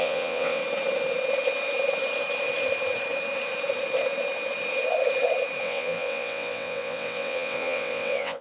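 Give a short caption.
Electric drill with a paddle mixer running steadily in a tub of wet cement mix, a constant motor whine over the slop and churn of the mix.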